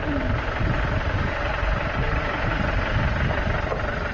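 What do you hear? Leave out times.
Steady engine and road noise of a car being driven.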